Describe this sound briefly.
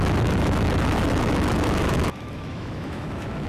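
Fiat S76's 28.5-litre four-cylinder engine running loudly as the car drives.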